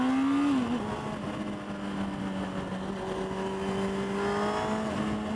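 Honda CBR900RR's inline-four engine pulling under acceleration. Its pitch climbs, drops sharply at a gearshift about half a second in, holds steady, then climbs again near the end, over steady wind rush.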